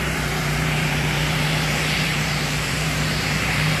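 Pressure washer spraying a steady jet through its 40-degree nozzle onto brick: a loud, even hiss of water, with a steady low hum underneath.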